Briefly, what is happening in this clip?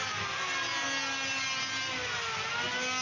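Electric wood planer running loud and noisy.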